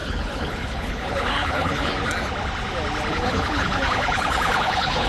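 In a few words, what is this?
siren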